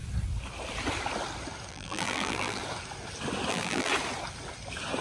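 Wind blowing over the microphone outdoors: a steady rushing hiss with a low rumble, swelling slightly a couple of times.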